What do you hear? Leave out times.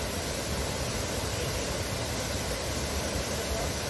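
Waterfall pouring over a stone wall into a bathing pool, a steady rush of falling water.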